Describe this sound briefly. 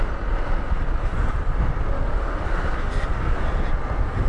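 Wind rumbling on the microphone of a moving motorcycle, mixed with the motorcycle's engine and road noise as it rides along steadily.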